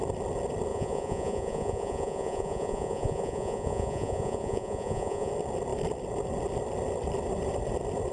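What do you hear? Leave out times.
Wind rushing over the microphone of a road bike's handlebar-mounted camera on a fast descent: a loud, steady rumble.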